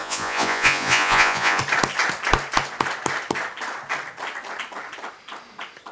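Audience applauding: the clapping starts at once, is loudest over the first few seconds, then thins out and dies away near the end.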